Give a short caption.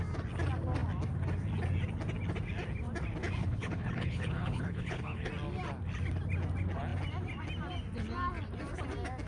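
Canada goose honking.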